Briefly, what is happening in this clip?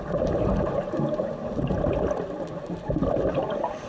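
Scuba breathing heard underwater through the camera housing: gurgling exhaled bubbles swelling and fading in long stretches.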